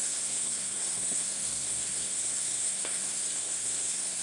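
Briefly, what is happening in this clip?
Egg omelet and diced ham sizzling on a flat-top griddle: a steady high hiss.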